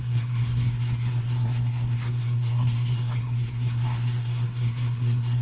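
Steady low electric hum of a spinning ceiling fan's motor, with a few light clicks and taps as the pieces of a white storage box are handled.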